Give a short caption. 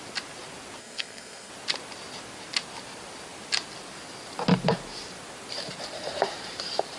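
Hot-gluing folded cardboard.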